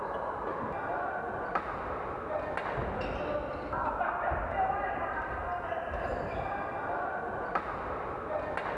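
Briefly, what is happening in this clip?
Badminton rackets striking shuttlecocks, sharp hits at irregular intervals, with sneakers squeaking on the wooden court floor. Steady chatter of many voices runs underneath, echoing in a large sports hall.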